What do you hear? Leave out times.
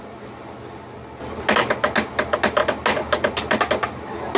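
A run of quick, light clicks and taps from hands working something small.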